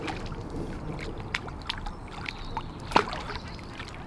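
Hooked carp splashing and swirling at the water's surface as it is played in to the landing net: a run of short sharp splashes, the loudest about three seconds in.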